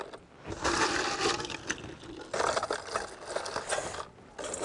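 Chunks of ice being broken up by hand and packed around a steel bowl in a basin of ice and salt, the ice-salt bath for freezing ice cream: crunching, cracking and scraping in three bouts with short pauses between.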